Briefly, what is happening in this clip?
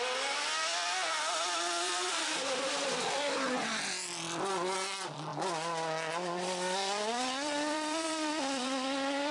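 Radical SR4 sports-prototype race car engine at high revs through slalom chicanes. The engine note climbs and drops again and again as the car accelerates and brakes between the cones.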